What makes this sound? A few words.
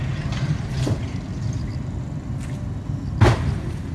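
rumble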